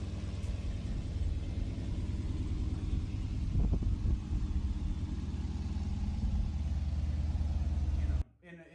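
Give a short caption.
Phone-recorded clips of a Dodge Charger SRT8 392's 6.4-litre HEMI V8 running and revving.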